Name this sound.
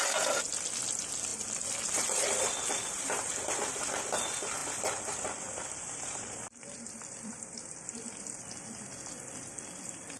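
frying food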